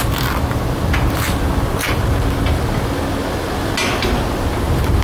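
Scattered faint metallic clicks and taps as a wrought-iron church gate is unlatched and swung open, with a faint low hum underneath.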